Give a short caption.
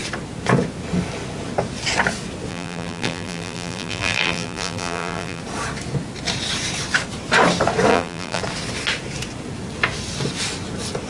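A sheet of paper being handled and folded by hand on a tabletop: rustling and sliding, with scattered sharp snaps and taps as it is creased and set down.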